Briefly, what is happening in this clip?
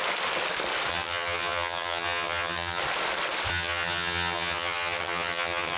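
Chicken pieces deep-frying in a wok of hot oil.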